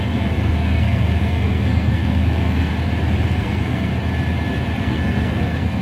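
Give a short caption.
Steady low rumble of a VR electric intercity train running at speed, heard from inside a carriage.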